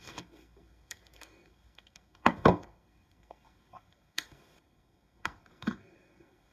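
Scattered clicks, taps and knocks of objects being handled close to the microphone, irregular rather than a steady rhythm. The loudest is a pair of knocks about two and a half seconds in.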